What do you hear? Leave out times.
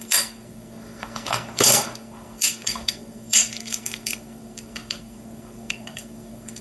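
Metallic clinks and clicks of vise-grip locking pliers being handled, adjusted and clamped onto a steel drain-snake cable.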